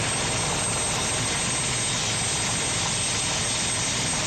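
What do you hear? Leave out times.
Helicopter turbine engines running on the ground: a steady loud rush with a high, steady whine.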